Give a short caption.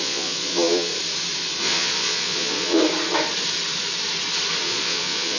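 Steady hiss of cut vegetables steaming in a steel pot over a wood fire, with a few light knocks of utensils against the pot.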